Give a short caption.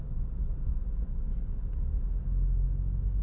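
Car on the road: a steady low rumble of engine and road noise.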